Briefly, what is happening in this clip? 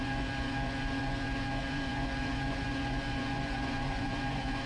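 DN Solutions DVF 5000 five-axis CNC mill dry-cutting 1018 steel with a 3/4-inch six-flute end mill spinning at 12,000 rpm. A steady machining whine with several held tones over a gritty cutting noise, unchanging throughout.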